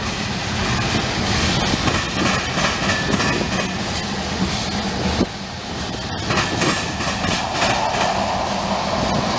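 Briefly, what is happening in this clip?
Freight train of tank cars and covered hoppers rolling past, steady loud rumble of steel wheels on rail with repeated clickety-clack as the trucks cross rail joints.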